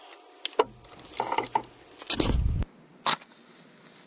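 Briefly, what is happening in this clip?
Dry grass tinder and dry kindling sticks being handled and laid for a fire.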